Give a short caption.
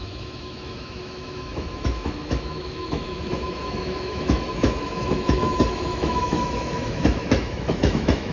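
Hankyu 7000 series electric commuter train running along the platform, growing louder, with rapid clacking of wheels over rail joints and a whine.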